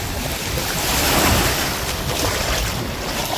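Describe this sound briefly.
Small waves washing up on a sandy beach, swelling and fading in surges, with wind buffeting the microphone.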